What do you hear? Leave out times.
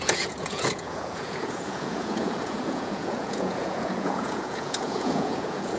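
Traxxas TRX-4 RC rock crawler clambering over concrete slabs, its tyres and chassis knocking sharply against the concrete now and then, over a steady wash of lake waves.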